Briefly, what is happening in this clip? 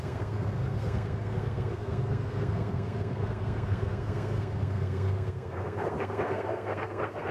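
Motorboat engine running steadily at speed, with wind buffeting the microphone and water rushing past the hull.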